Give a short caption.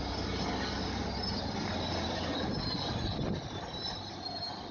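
Tracked heavy construction machinery working: steel crawler tracks squealing and clanking over the steady running of a diesel engine. The high squeals come and go throughout.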